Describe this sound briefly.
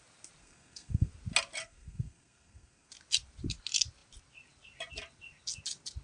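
Kitchen knife cutting peeled cassava roots into sticks: irregular sharp clicks and cracks as the blade cuts through the firm white root, with a few duller thumps now and then.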